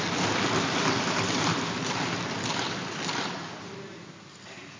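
Crowd noise from many members in the assembly hall, a dense rustling din that fades away about three and a half seconds in.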